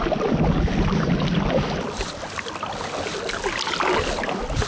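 Double-bladed kayak paddle strokes: the blades dipping into calm lake water with light splashes and drips. A soft low rumble runs through the first two seconds.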